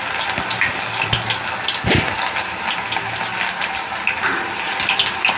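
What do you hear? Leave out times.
Batter-coated cauliflower pieces deep-frying in hot oil: a steady sizzle full of small crackling pops.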